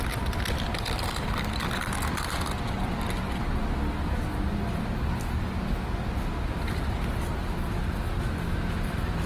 In the Plaza, Children were playing ball, Traffic Sound
Banqiao District, New Taipei City, Taiwan, July 2015